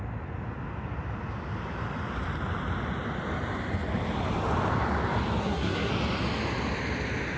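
A passing vehicle: its noise swells to a peak about four seconds in and then slowly fades, over a steady low rumble.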